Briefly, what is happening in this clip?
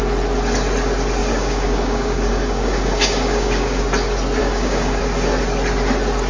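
A few metal clicks and knocks from a socket wrench giving the drum spider's retaining bolts a final tightening, over a steady low hum.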